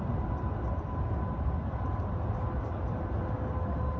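Shanghai Transrapid maglev train heard from inside the passenger cabin while moving: a loud, steady rush over a low rumble, with a thin steady whine. A second, lower whine joins about two seconds in.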